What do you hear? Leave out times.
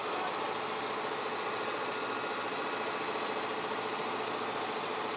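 A vehicle engine idling steadily, with voices in the background.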